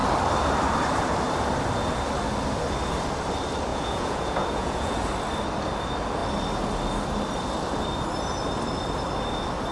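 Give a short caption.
City street traffic: a steady wash of car engines and tyres on a busy road, with a faint high-pitched whine held throughout.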